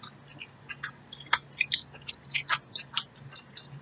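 A person chewing a soft chicken nugget with the mouth close to the microphone: faint, scattered wet mouth clicks rather than crunching, with a louder click near the end.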